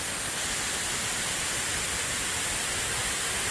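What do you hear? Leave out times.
Large waterfall pouring down a rock face and crashing onto boulders at its base, a loud, steady rushing roar.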